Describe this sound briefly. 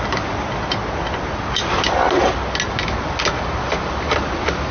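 Irregular metallic clicks, clinks and a short scrape of hand tools and parts being handled while a throttle body is taken off a diesel intake manifold.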